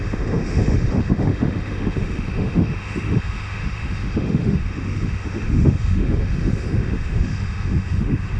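John Deere 8300 tractor's six-cylinder diesel engine running under load at a distance as it pulls a four-furrow plough, a low drone mixed with gusty wind buffeting the microphone, the loudness rising and falling.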